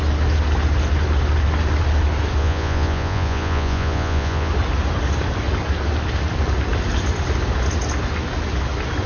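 A steady low rumble under faint, high, short songbird chip notes. The chips come singly at first and in quick runs of several near the end.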